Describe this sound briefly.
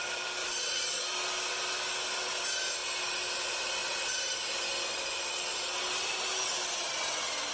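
Evolution EVOSAW380 dry-cut chop saw.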